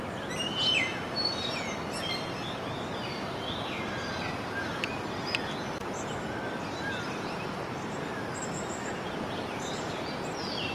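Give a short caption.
Several small birds chirping over a steady rushing background noise.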